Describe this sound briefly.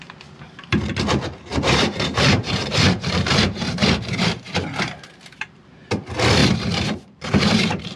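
A long-handled scraper scraping barnacles and marine growth off a fiberglass boat hull, in rapid short strokes.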